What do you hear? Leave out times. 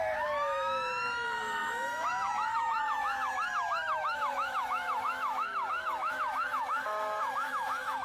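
Several fire engine sirens sounding at once, overlapping slow rising-and-falling wails with fast yelps.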